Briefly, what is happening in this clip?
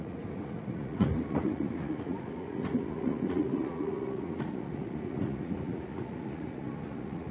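JR 205 series electric commuter train car heard from inside while running: a steady rumble of wheels on rail, with sharp clicks as the wheels pass over rail joints.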